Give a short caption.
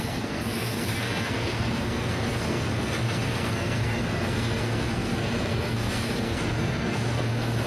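Cars of a CSX intermodal freight train rolling past close by: a loud, steady rumble of steel wheels on the rails.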